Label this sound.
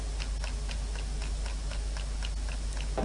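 ticking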